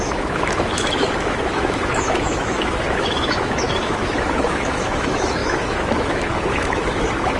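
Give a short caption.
Steady rushing of a mountain river, with occasional sharp crackles and pops from a campfire and brief high bird chirps.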